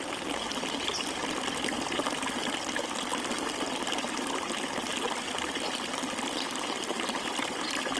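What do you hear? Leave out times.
Steady rain with trickling, running water.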